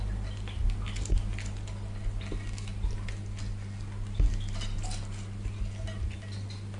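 A cat crunching and chewing dried fish: scattered small crackles and clicks, with two sharp low thumps about one and a half and four and a half seconds in, over a steady low hum.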